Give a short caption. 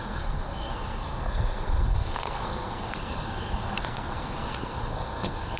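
Insects chirping: a steady high buzz with short chirps repeating on and off.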